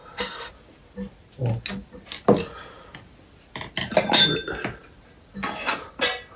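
Chopsticks and a small bowl knocking and clinking against a pot and table as noodles are served: a few scattered clicks and taps, loudest about four seconds in.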